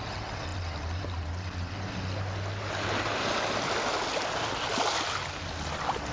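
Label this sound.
waves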